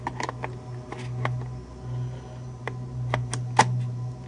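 Plastic NP-F-type camera battery being pressed and slid into a camera monitor's battery plate. A run of small clicks and scrapes ends in a sharp click near the end as it seats.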